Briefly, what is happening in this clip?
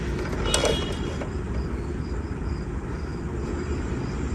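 Steady low rumble of outdoor background noise.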